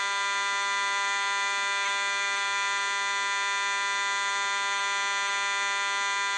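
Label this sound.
fire alarm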